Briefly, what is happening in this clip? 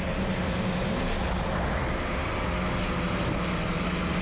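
Two drift cars running in tandem, heard from a camera mounted on the chasing BMW. An engine revs up and falls back over and over, and tyres squeal through the slides.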